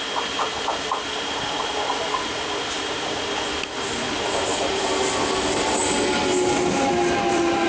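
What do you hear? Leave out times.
Three-phase MEMU electric train running close alongside on the next track: its traction motors whine, with several tones sliding down in pitch, while the wheels click over rail joints and give brief high squeals.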